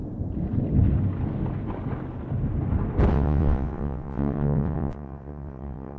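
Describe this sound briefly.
Thunder.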